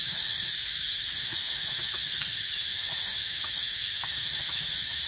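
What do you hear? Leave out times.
Steady, unbroken chorus of forest insects: a high drone at several pitches at once.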